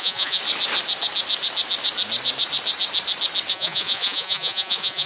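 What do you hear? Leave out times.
Strawberry poison dart frog (Oophaga pumilio) calling: a rapid, even train of high chirps.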